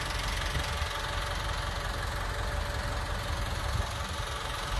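An engine idling: a steady low rumble with a fast, even pulse.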